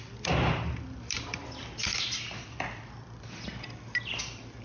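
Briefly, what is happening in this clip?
Sharp metallic clicks and clacks of a homemade .22LR Hotchkiss-style bolt action being worked by hand, with two short stretches of metal sliding and scraping.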